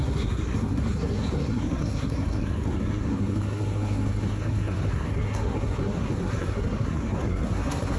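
A Bajaj-M 7.5 kVA soundproof diesel generator set running steadily inside its enclosure: a low, even engine hum with a fast, regular pulse from the firing strokes.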